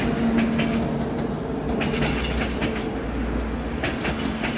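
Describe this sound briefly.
A train hauled by an LE 060 EA electric locomotive rolls past.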